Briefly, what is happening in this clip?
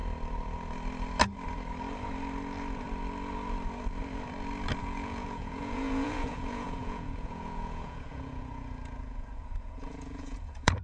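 2007 Yamaha WR450F's single-cylinder four-stroke engine running under a rider, revving up and down with the throttle over a constant low rumble.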